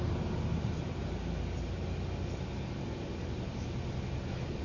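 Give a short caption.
Inside a NABI 416 transit bus underway.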